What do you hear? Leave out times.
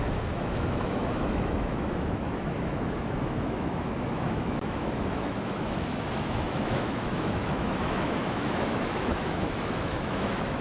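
Ocean surf washing in steadily, with wind rumbling on the microphone.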